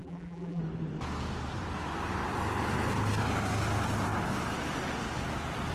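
Porsche 911 flat-six engine passing by, cutting in suddenly about a second in, growing louder to a peak a couple of seconds later, then easing off as the car drives away.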